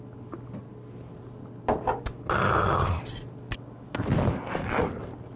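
Close-up eating sounds of a man eating gamjatang: a few small clicks, then a loud noisy burst of under a second from his mouth about two and a half seconds in, and more mouth and chewing noise near the end.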